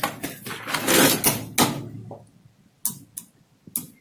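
Scattered soft clicks and rustling, handling noise from a hand-held phone camera: a cluster with a brief rustle in the first two seconds, then four lone clicks near the end.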